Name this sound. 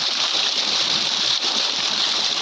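water outflow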